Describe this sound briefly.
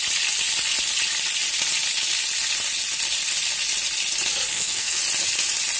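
Cauliflower florets frying in hot oil in a kadai: a loud, steady sizzle with a few faint pops.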